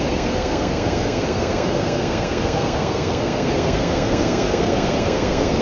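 Steady rush of fast river water tumbling over shallow rapids below a weir.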